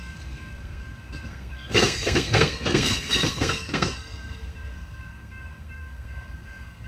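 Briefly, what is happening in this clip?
Amtrak Superliner passenger cars rolling over a railroad diamond crossing: loud clattering runs of bangs as each set of wheels hits the crossing, in groups as truck after truck goes over.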